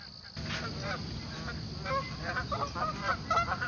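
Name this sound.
goose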